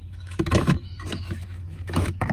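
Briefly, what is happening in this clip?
Plastic blower motor cover being fitted over the heater blower housing: a string of light plastic knocks and clicks as it is handled into place, over a steady low hum.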